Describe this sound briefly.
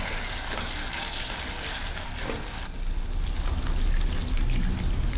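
Food frying and sizzling in a pan while it is stirred.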